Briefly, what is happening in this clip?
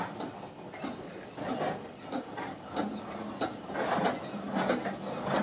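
Silage baler machine running: a steady hum under continuous irregular rattling and clattering from its moving mechanism as chopped fodder is fed through.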